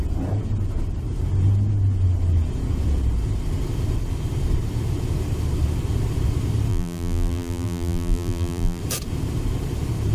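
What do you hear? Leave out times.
Toyota AE86 Trueno's 5-valve 4A-GE four-cylinder engine heard from inside the cabin while driving: a steady low drone and rumble.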